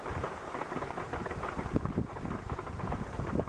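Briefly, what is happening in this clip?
A fireworks display fired from the sides of a skyscraper: a dense, continuous barrage of crackling bangs.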